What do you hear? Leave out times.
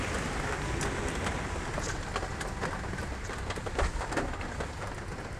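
Rain falling on a car's roof and windows, heard from inside the cabin: a faint steady hiss with scattered, irregular ticks of single drops.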